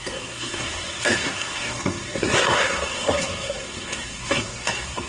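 Metal ladle stirring chopped vegetables in a cooking pot on the stove, with several sharp clinks and scrapes of the metal against the pot.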